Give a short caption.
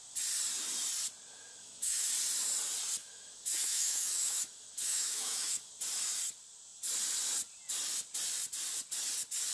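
Gravity-feed compressed-air paint spray gun hissing as the trigger is pulled.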